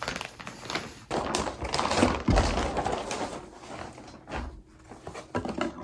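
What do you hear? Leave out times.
Clear plastic garment bags crinkling and rustling as clothes are handled and pulled out of them. The sound comes in two busy stretches with a quieter gap between.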